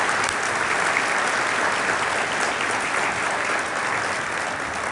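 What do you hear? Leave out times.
An audience applauding.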